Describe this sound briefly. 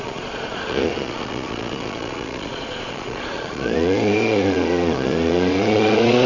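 2001 Triumph TT600's inline-four engine under way: a low steady run.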